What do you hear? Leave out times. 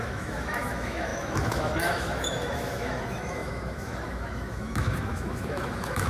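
Basketball bounced a few times on a hardwood gym floor, sharp separate bounces ringing in a large hall.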